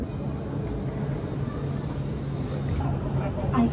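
Zurich Airport Skymetro shuttle train: a steady hiss with a low hum for most of the time, then people talking over the hum in the last second.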